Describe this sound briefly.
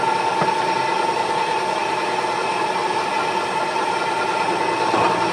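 Milling machine running an involute gear cutter through a metal gear blank held in a dividing head: a steady machine sound with a steady whine.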